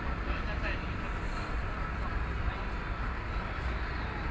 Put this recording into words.
The crowd, Riverside Park Plaza, Start fishing noise, Binaural recordings, Sony PCM D50 + Soundman OKM II